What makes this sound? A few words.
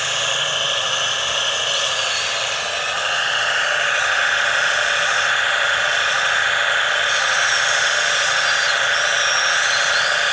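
RC excavator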